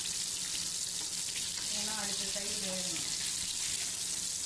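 Fish pieces shallow-frying in hot oil in a pan, a loud, steady sizzle, while the pieces are being turned over.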